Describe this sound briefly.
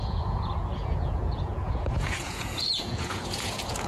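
Birds chirping now and then, a handful of short high calls, over a low outdoor rumble.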